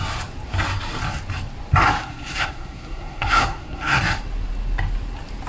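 Hands working a raw squid and its diced onion and tomato filling on a wooden cutting board: a series of short rubbing and scraping noises, with a sharper knock about two seconds in.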